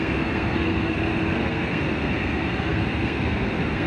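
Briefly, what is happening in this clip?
Jet engines of a Boeing 767-200 freighter running up for takeoff: a steady rushing noise with a held hum.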